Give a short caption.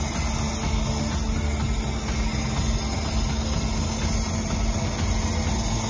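An engine idling steadily: a low rumble with a constant hum and a high hiss over it, unchanging throughout.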